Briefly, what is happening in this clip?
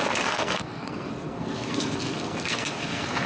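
Dry fast-setting concrete mix poured from its paper bag into a post hole.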